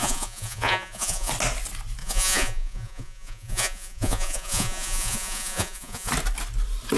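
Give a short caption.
A taped cardboard case being opened by hand: the packing tape is torn and the flaps are pulled apart, with many short scrapes and knocks of cardboard as the boxes inside are handled.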